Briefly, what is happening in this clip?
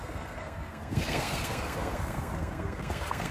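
Small waves washing in and out over a shallow pebble-and-shell shore.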